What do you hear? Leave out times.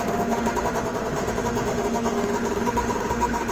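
Arctic Cat 500cc two-stroke twin snowmobile engine with a freshly rebuilt top end, running steadily.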